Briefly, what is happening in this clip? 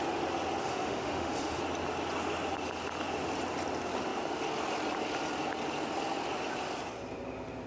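Railway locomotive running on the tracks.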